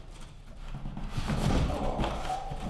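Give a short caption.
Cardboard box being handled: flaps scraping and rustling.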